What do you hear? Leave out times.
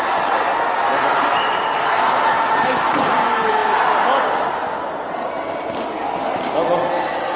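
Large sports hall ambience: faint, echoing voices and murmur from around the arena.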